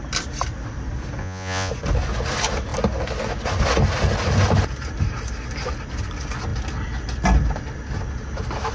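Crinkling and rustling of a butter block's paper wrapper being opened with a knife, with small clicks and taps of handling at the counter. A single sharp knock comes about seven seconds in, as something is set down by the pan.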